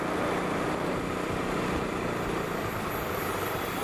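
KTM RC 200 single-cylinder motorcycle being ridden, its engine running steadily under a loud rush of wind noise on the microphone.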